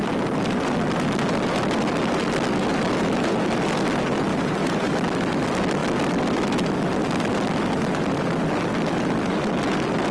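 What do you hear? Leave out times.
Microlight trike's engine and pusher propeller running steadily in cruise flight, loud and unchanging, mixed with wind rushing over the pod and the microphone.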